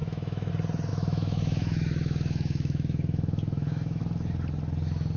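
Motorcycle engine running steadily close by. It swells to its loudest about two seconds in as an oncoming motorcycle passes, then eases off.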